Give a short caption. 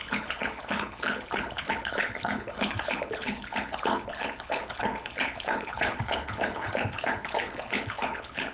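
A pit bull lapping homemade vegetable soup from a glass bowl with its tongue: a rapid, steady run of wet slurping laps that goes on without a break.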